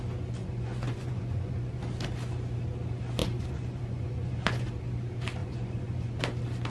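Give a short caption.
Scattered, irregular light clicks and taps of a cat pawing and batting at a wand toy on a sisal scratcher and carpet, a few of them sharper, over a steady low hum.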